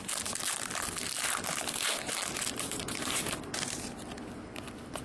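Wrapper of a Panini Elite trading-card pack being torn open and crinkled by hand: a dense crackling that is loud for about the first four seconds, then thins to a few faint crinkles.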